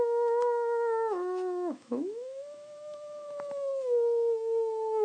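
Long drawn-out dog-style howling: one howl that steps down in pitch and breaks off about two seconds in, then a second howl that swoops up, holds, and slides down in steps near the end.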